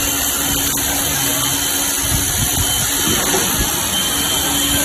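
Automatic longitudinal seam laser welding machine running as its head welds a seam in 0.6 mm stainless steel: a steady hiss with a low hum underneath.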